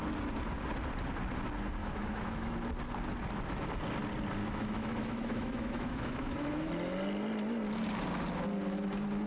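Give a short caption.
High-performance car engines revving and accelerating, the pitch climbing and falling again and again.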